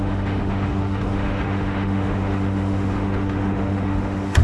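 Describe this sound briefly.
Boat running across a lake under outboard power: a steady engine hum with water and wind rushing past.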